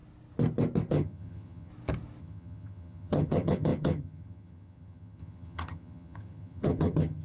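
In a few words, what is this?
trowel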